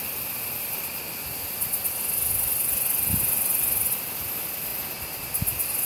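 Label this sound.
insects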